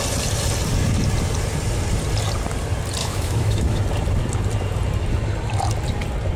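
Water pouring steadily from a plastic jug into a metal pot of chicken curry, splashing into the liquid.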